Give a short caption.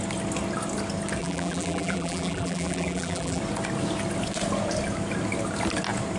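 Electric pet water fountain running: water trickling steadily over a constant low pump hum, with a few scattered sharp clicks.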